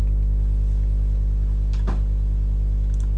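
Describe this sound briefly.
Steady low electrical hum with a few faint, scattered clicks of remote-control buttons being pressed.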